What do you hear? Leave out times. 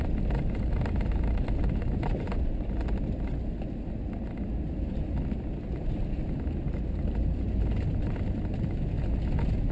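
Vehicle interior noise while driving slowly over a rough, rutted dirt track: a steady low rumble of engine and tyres, with scattered small knocks and rattles from the bumps.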